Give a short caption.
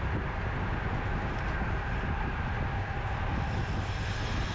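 Steady wind rush over the microphone of a camera on a road bike moving at race speed.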